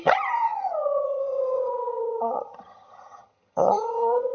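Jack Russell terrier howling in answer to a spoken call: one long howl that leaps up in pitch and then slides slowly down for about two seconds, then after a short pause a second, steadier howl held at one pitch, starting near the end.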